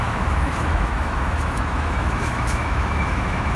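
Steady outdoor city background: a low, uneven rumble of traffic, with a faint steady high tone coming in about halfway through.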